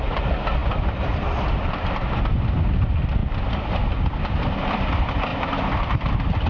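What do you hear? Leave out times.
Steam train running with a steady low rumble.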